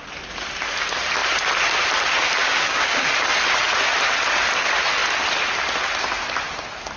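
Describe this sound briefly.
Arena crowd applauding.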